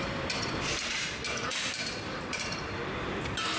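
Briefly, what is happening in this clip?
Metal clanks and knocks as a fairground ride is taken apart.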